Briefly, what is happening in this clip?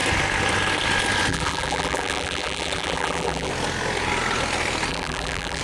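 An engine running steadily with a low hum, slowly growing fainter.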